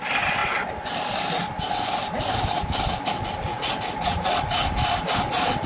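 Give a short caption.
Turning gouge cutting into a spinning wooden log on a wood lathe: a steady scraping rasp of the cut over an even hum.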